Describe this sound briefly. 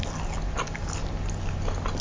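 Close-miked chewing and biting of grilled chicken and basmati rice, with many small crisp clicks scattered through it over a steady low hum.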